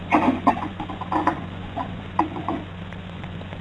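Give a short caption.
Plastic earphone parts and cable handled on a wooden table.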